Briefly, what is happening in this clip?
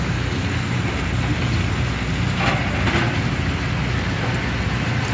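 Steady low hum of running machinery.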